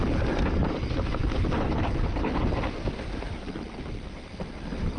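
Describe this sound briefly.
Wind buffeting a mountain bike rider's camera microphone, mixed with tyre noise and the bike rattling over a leaf-covered dirt trail.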